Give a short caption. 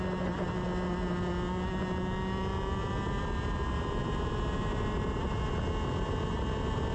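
125cc two-stroke TaG kart engine at racing revs.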